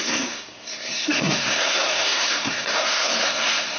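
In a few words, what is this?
wrapping paper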